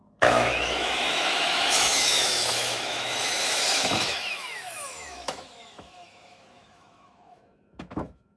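Power saw starting up suddenly about half a second in and cutting through wood for about four seconds. It is then released, and its blade winds down with a falling whine. A short knock comes near the end.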